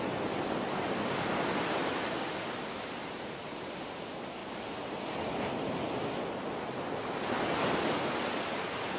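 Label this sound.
ocean waves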